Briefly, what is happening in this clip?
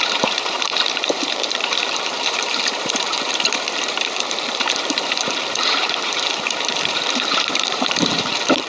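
Underwater water noise on a coral reef: a steady crackling hiss full of fine ticks.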